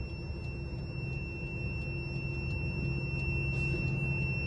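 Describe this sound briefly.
Diesel engine of an Isuzu FXZ360 ten-wheel truck running steadily at about 1,500 rpm, heard from inside the cab while the truck is driven slowly. The engine is overheating with its coolant boiling, and a steady high-pitched tone runs over the engine sound.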